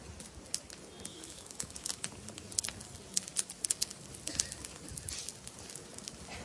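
Small outdoor bonfire of sticks and brush crackling, with sharp pops at irregular intervals.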